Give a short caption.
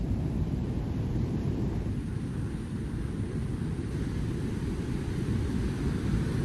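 Heavy rain and rushing water.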